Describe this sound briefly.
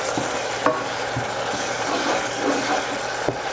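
A wooden slotted spoon stirring a wet mash of softened potato chips in a small metal saucepan, with small scraping taps against the pot. Under it runs a steady sizzling hiss from the simmering liquid.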